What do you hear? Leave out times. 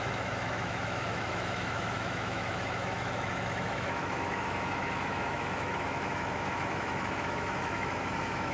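Massey Ferguson 265 tractor's three-cylinder diesel engine running steadily under the load of driving a wheat thresher, with the thresher's drum running alongside.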